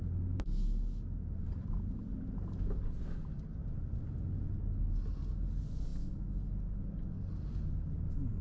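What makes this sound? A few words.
jeep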